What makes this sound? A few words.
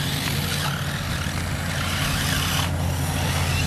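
RC car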